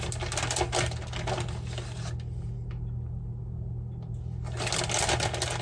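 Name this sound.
plastic bag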